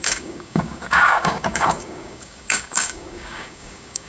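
Coins clinking as they are dropped into a stretched latex balloon: about half a dozen faint, light clicks over three seconds, two of them with a bright metallic ring.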